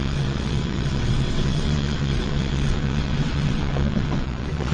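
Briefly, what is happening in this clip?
Steady engine and road noise heard inside a car's cabin.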